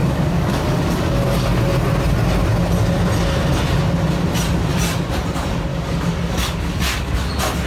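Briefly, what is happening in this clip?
Twin ALCo diesel locomotives passing close by with a heavy low engine drone. A long rake of covered freight wagons follows, rolling past with repeated clicking of wheels over rail joints.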